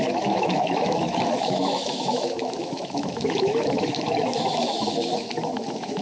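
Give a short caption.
Scuba diver breathing underwater through a regulator.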